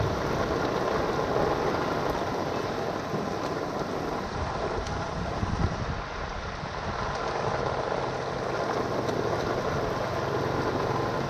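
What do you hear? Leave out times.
Rain falling on a wet street and water flowing into a kerb-side drain inlet as leaves are raked clear of it.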